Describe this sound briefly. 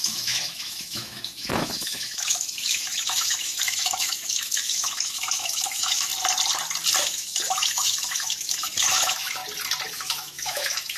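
Kitchen tap running and splashing into a stainless-steel sink while raw chicken hearts are rinsed by hand.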